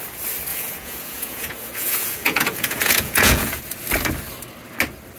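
A glass-paned cabin door being opened: a run of scraping and rattling with a heavy thump about three and a half seconds in, then a single sharp click near the end.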